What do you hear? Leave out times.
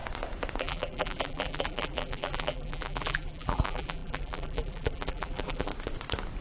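Foam ice-cream-popsicle squishy toy squeezed and handled against the microphone, giving a steady stream of fine crackles and crinkles.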